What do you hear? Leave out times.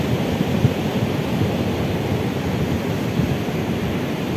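Black Sea surf breaking and washing steadily onto a pebble shore, with wind buffeting the microphone.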